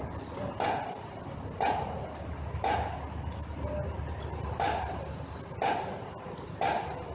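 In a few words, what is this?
drum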